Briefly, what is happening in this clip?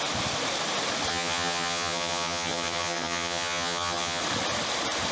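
Small waterfall pouring down a rock chute into a pool: a steady rush of splashing water.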